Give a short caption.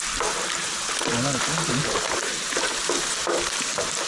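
Tortillas frying in hot fat in a pan, sizzling steadily with many small crackles and pops.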